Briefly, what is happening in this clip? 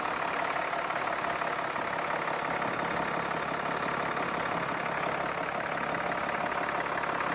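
Caterpillar C7 inline-six diesel engine of a Freightliner M2 flatbed truck idling steadily, recorded close to the engine bay.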